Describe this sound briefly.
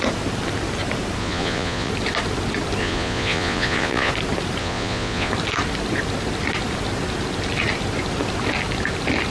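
A person chewing and eating a chocolate-covered ice cream sundae, with irregular sharp mouth clicks from chewing.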